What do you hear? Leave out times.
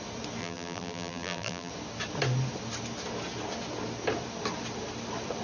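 Wooden spoon stirring a thick, sticky pudding mixture in a nonstick pot, with several sharp knocks of the spoon against the pot.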